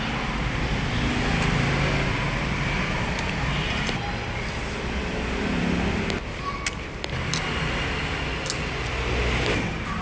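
Steady low rumble of motor vehicles in the background, with a few sharp light metallic clicks from small parts being handled in a diesel injection pump housing during reassembly.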